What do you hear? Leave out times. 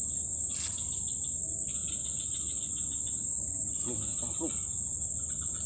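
Insects droning: one steady, high-pitched buzz that never lets up, with a fainter pulsing trill coming and going beneath it.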